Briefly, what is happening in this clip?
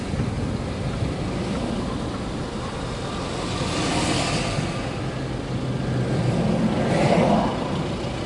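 Car engine and road noise heard from inside the cabin while moving slowly in queuing traffic.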